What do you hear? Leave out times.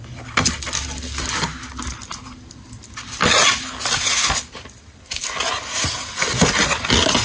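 Paper handling: a photo print is put down and the pages of a large softcover photobook are flipped and turned, rustling and flapping in irregular bursts.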